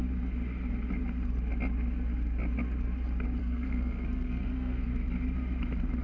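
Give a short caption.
Polaris ATV engine running steadily as the quad drives along, with no big revving.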